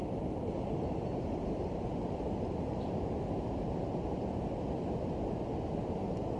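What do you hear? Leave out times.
River current rushing over a shallow, broken-water riffle close by, a steady rush that sits mostly in the low range.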